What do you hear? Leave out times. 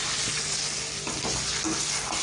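Chicken pieces sizzling in hot oil in a stainless-steel kadai as a perforated metal spoon stirs them, with scattered clicks and scrapes of the spoon against the steel pan. The sizzle eases off a little as it goes.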